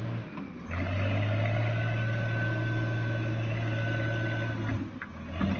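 Wheel loader's diesel engine running close by as it pushes a heap of earth with its bucket: a steady low drone that dips briefly about half a second in and again near the end.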